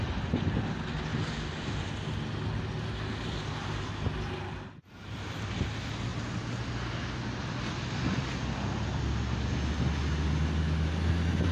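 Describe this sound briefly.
Street traffic with heavy trucks driving past: steady diesel engine and tyre noise.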